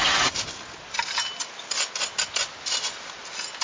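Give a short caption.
A metal shovel scraping and digging into hot coals and ash, a series of about ten scrapes.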